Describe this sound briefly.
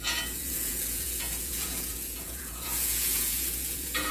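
Vegetable skewers sizzling on a hot iron grill pan, with a few sharp metal clicks as they are turned with tongs.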